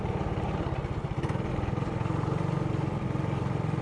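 Trailmaster Hurricane 200X minibike's single-cylinder four-stroke engine running while riding, a steady, rapid pulsing chug.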